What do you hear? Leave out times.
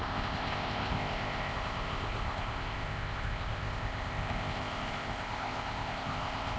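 Isuzu NQR cab-over truck's engine idling steadily.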